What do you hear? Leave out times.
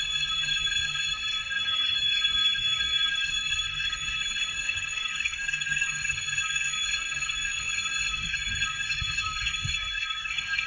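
Electric warning bell of a railway level crossing ringing continuously and steadily, the signal that a train is approaching. A low rumble comes and goes beneath it.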